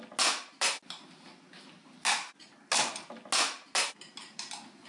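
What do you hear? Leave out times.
A small ball repeatedly striking an over-the-door mini basketball hoop's plastic backboard and rim, and bouncing.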